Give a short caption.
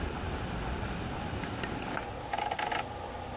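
Camera handling noise: scattered sharp clicks and short clusters of mechanical rattling, over a steady low rumble.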